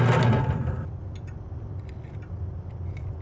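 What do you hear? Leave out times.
Drill press running with a step bit cutting through a plastic enclosure lid.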